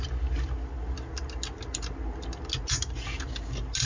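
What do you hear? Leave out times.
Plastic clicks and snaps of a Tobot transforming toy robot as its car panels, wheels and limbs are folded into place by hand, with handling rumble.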